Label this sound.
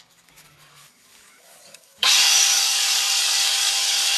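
power tools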